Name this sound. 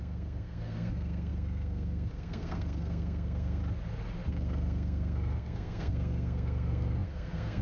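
subwoofer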